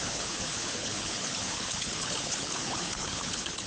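Steady rushing water noise, with small sharp high ticks from about two seconds in.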